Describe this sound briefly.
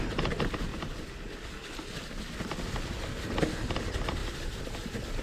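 Mountain bike riding over a rough trail: continuous tyre noise with chain and frame rattle and small knocks, under a low rumble of wind on the microphone.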